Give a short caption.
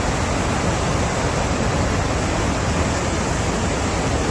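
Man-made waterfall pouring down a stone wall into a basin: a steady, even rush of falling water.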